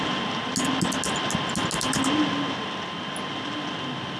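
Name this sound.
keyboard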